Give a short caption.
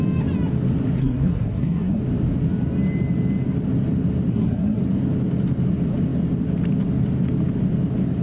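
Airbus A350-900 airliner cabin noise while taxiing: a steady low rumble from its Rolls-Royce Trent XWB engines at taxi power and the aircraft rolling on the taxiway, heard from inside the cabin.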